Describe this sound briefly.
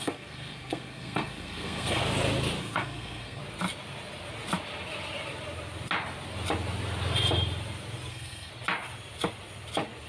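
Cleaver chopping carrot into small dice on a round wooden chopping board.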